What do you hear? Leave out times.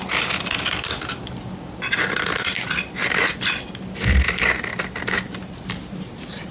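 Snap-off utility knife blade shaving and carving an old bar of Svoboda-factory soap, in a series of crisp scraping strokes with short pauses between them as flakes and curls come off.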